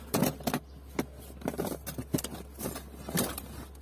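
Catches of a hard-shell tool case clicking open, then metal sockets and tools clattering and jangling as a hand rummages through the case's tray, in a run of separate sharp clicks.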